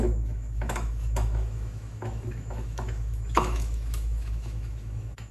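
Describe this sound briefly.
Irregular light clicks and small metallic knocks from hands and tools working on a 125cc pit bike's carburetor and intake, taking the carb off for cleaning.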